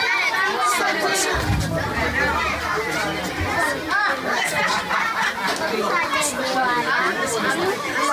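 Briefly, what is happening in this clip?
A group of children talking over one another, a busy babble of young voices.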